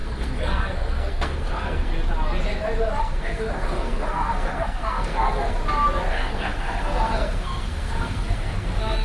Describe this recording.
Walking in the street, Southeast Asia Shop Street, Binaural recordings, Sony PCM D100+ Soundman OKM II